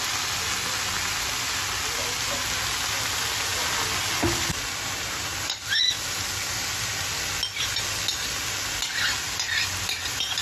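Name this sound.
frying pan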